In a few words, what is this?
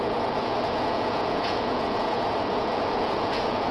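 paint sprayer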